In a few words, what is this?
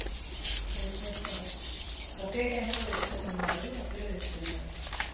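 paper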